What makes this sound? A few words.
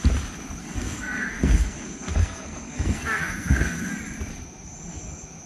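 crow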